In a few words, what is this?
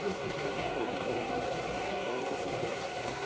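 level crossing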